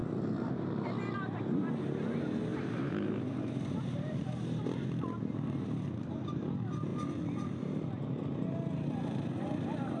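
Off-road motorcycle engines running, their note wavering up and down as dirt bikes pass on a dirt track, with indistinct voices in the background.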